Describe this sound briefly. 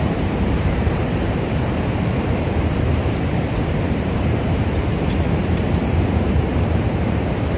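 Steady low rumbling noise of wind on the microphone on an open beach.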